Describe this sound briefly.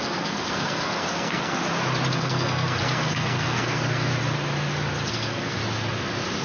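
Street ambience with a motor vehicle engine running.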